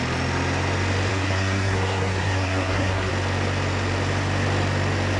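ATV engine running steadily while riding, its note shifting slightly about half a second in and then holding even.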